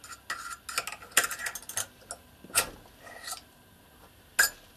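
Small steel parts of a Stirling 14P .22 rifle bolt clicking and tapping together as the firing pin is slid out and handled: a run of light, irregular metallic clicks over the first few seconds and one sharp click near the end.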